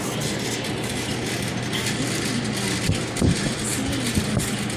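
Three sharp knocks from handling a children's cardboard jigsaw puzzle, two close together about three seconds in and one more a second later, over a steady low hum.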